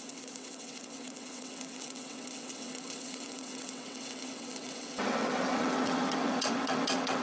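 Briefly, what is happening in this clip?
Stick welding arc burning a 7018 electrode: a steady crackling sizzle as the rod lays a bead.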